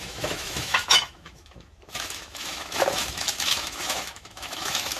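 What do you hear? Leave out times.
Rustling and crinkling of packing material as a box of china is unpacked, with light clinks of dishes.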